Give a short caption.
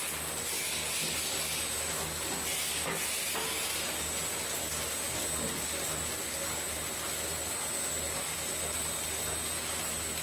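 Automatic corrugated-box folder-gluer running: a steady mechanical drone with a constant high whine.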